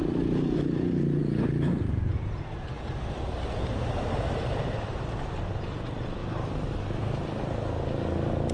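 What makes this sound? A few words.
wind noise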